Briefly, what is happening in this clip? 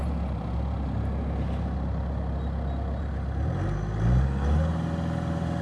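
Bobcat T300 compact track loader's diesel engine running.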